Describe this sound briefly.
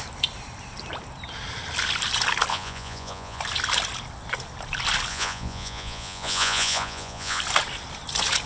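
Rubber Hunter wellington boots squelching and splashing through ankle-deep wet mud and puddle water, one step after another.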